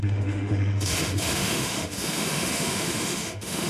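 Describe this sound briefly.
Wood lathe motor running with a steady hum.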